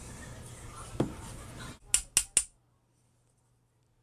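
Small brass hammer tapping a filter screen down into the top of a Bosch EV1 fuel injector: three quick, sharp taps a little over one and a half seconds in, then a couple of faint ticks. Before the taps, a steady background hiss and low hum that cuts off suddenly.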